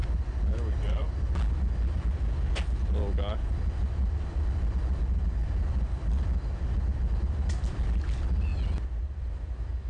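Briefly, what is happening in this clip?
Wind buffeting the microphone in a steady low rumble over the wash of a flowing river.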